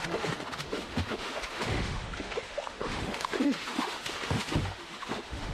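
Water splashing and sloshing as a hooked dolphinfish thrashes at the surface beside a boat, in a string of irregular splashes.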